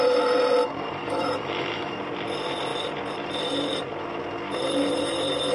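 Small bench grinder running with a square nail held against its wheel: a steady motor whine under a rasping grind that swells and eases as the nail is pressed on and moved.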